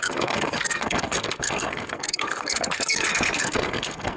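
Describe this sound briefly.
Socket ratchet on a long extension being worked quickly back and forth, clicking rapidly with some squeaks, as it undoes the excavator's swing box bolts.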